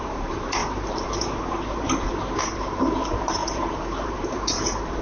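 A few faint, scattered clicks of stainless steel kitchenware, a plate knocking against the rim of a steel bowl, as paneer cubes are set by hand into a bowl of thick marinade. The loudest click comes a little before the middle.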